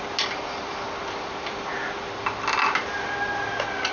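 Small steel parts clicking and clinking as a bridge plate and bolt are fitted by hand onto a steel machining fixture: a sharp click about half a second in, a short cluster of clinks near three seconds with a faint ringing after it, then two light ticks.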